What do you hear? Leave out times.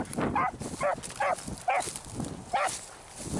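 A beagle baying on a rabbit's scent trail.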